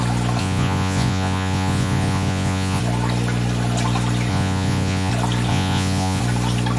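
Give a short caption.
Aquarium water trickling and splashing steadily.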